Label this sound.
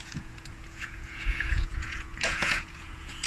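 fishing reel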